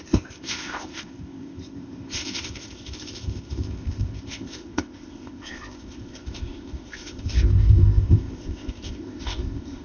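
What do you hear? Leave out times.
Long knife sawing and scraping through the crust of a sponge cake, with a few sharp clicks and some dull thumps in between.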